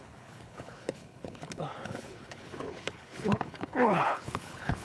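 A man's short grunts and groans, two of them falling in pitch, with a breathy huff near the end, over clothes rustling and scuffing against the seats and scattered light knocks, as he squeezes his body through a narrow gap between a car's front seats.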